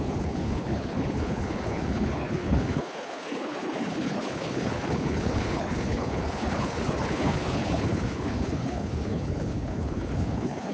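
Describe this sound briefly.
Ocean surf breaking and washing up a sandy beach, a steady wash of noise that swells and eases.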